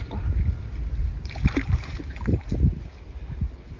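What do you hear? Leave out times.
Shallow river water sloshing and splashing as a person wades in at the bank, in several short, irregular splashes.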